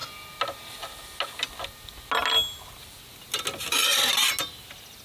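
Metal parts of a DeWalt sliding compound miter saw being handled as the blade's arbor bolt and outer washer are loosened and taken off by hand: scattered metallic clicks, a ringing clink about two and a half seconds in, and a scraping rasp about four seconds in.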